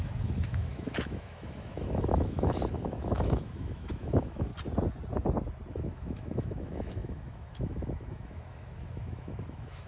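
Irregular rustling and knocks as the phone is handled while a car's rear door is opened, over a low rumble of wind on the microphone. The knocks are thickest in the middle of the stretch and die down near the end.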